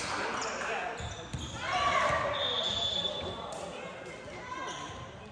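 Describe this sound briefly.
Indoor volleyball match: players' voices calling out and talking, with repeated short thuds of the ball being hit and bouncing on the court.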